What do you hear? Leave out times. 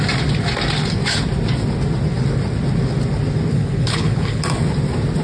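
Wooden paddle scraping and knocking against a metal pan of boiling, frothing sugar syrup: several sharp clicks and scrapes over a steady low rumble.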